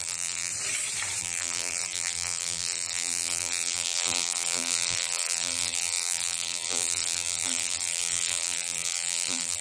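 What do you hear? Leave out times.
Chopped tomatoes, onions and green chillies frying in hot oil in a wok, a steady sizzle, with a spatula stirring them now and then.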